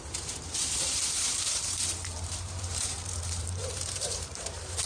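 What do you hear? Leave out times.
Footsteps in thin socks on dry leaves and twigs, the leaves rustling and crackling with a few sharp snaps, over a low steady rumble.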